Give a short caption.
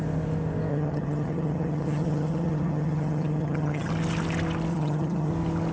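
A boat motor running at a steady speed.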